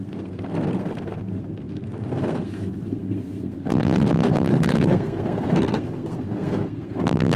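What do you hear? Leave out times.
Inside a four-seat POMA detachable gondola cabin riding the haul rope: a steady low hum.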